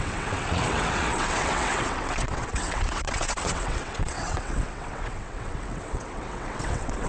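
Ice hockey skating heard through a helmet-mounted camera's microphone: skate blades scraping the ice under a steady rush of wind noise, with a quick run of sharp clattering knocks about three seconds in.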